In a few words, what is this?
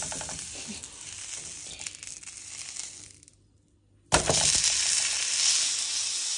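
frying pan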